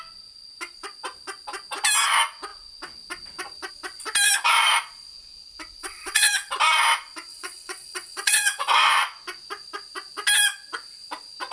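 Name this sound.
junglefowl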